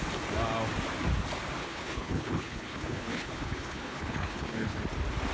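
Wind buffeting the microphone over the steady rush of choppy sea water around a sailing yacht underway.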